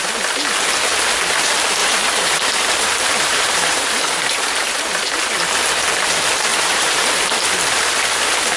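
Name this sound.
rain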